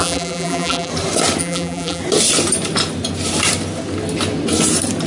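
Metal spoon clinking and scraping against a stainless steel bowl while mixing grated raw potato with rice flour and spices, with sharp clinks about once a second.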